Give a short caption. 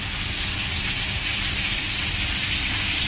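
Fish frying in hot oil, a steady sizzle, with a few sharp clicks from kitchen scissors cutting through a fish head.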